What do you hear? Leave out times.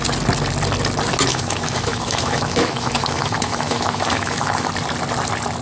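Chicken afritada stew bubbling as it simmers in tomato sauce in a pot, while a metal spatula stirs it, clinking against the pot a few times.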